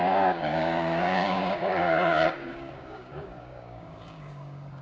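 Kawasaki 250 cc motocross motorcycle engine accelerating hard, its note climbing and breaking twice as it shifts up, then suddenly backing off to a quieter, steady lower running note about two and a half seconds in.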